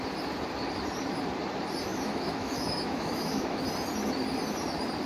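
Pigeon squabs making thin, high begging squeaks over and over, about once or twice a second, while a parent feeds them beak to beak. Underneath runs a steady rushing background noise.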